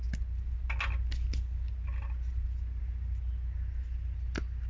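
Small sharp clicks and taps from handling a little spice kit's containers while seasoning batter: several close together in the first second and a half, the loudest about a second in, and one more sharp click near the end.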